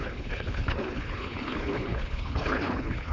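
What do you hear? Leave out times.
Downhill mountain bike ridden fast over rough trail, heard from an action camera: heavy wind buffeting on the microphone over the hiss of tyres on dirt, with frequent knocks and rattles from the bike hitting bumps.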